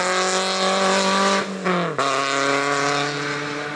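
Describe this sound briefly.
Volkswagen Lupo slalom race car's engine revving hard.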